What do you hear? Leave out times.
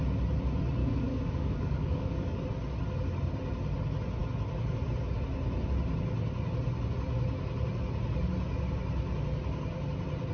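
Steady mechanical running of the motor that spins an alloy wheel on its stand, with the hiss of an air spray gun painting the turning wheel.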